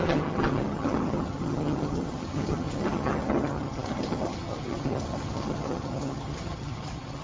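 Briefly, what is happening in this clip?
Heavy rain falling steadily, recorded in mono on a Tascam DR-40 handheld recorder's built-in microphone without a windscreen. Several peals of thunder rumble over it.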